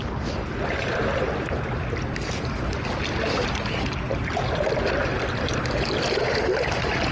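Shallow seawater lapping and trickling around rocks at the shoreline, a steady wash with occasional small splashes and scattered faint clicks.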